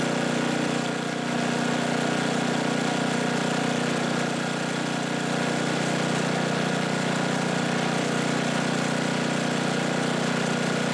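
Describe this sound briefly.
Snow blower's small single-cylinder engine running steadily at speed, just after starting.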